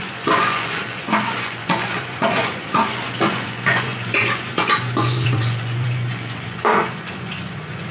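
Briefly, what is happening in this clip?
Yogurt-marinated chicken sizzling as it goes into hot refined oil in a kadai.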